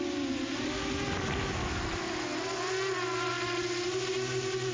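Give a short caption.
FPV drone's electric motors and propellers whining steadily.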